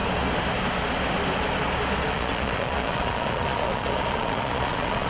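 Steady traffic noise on a wet freeway: an even hiss with a low engine rumble and no sudden events.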